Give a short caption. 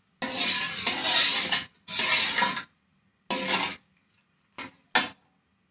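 Metal ladle stirring spiced broth in a metal wok, scraping and clinking against the pan in about five separate strokes.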